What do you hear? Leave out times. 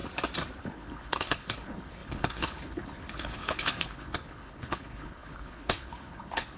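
Chicks peeping and a hen clucking softly over a steady hiss.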